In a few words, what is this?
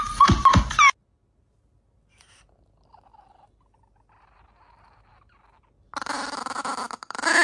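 dog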